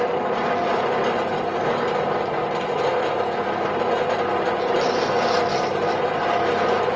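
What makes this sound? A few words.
drill press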